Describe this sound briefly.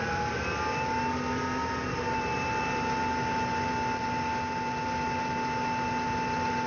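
Drilling rig machinery running with a steady loud drone.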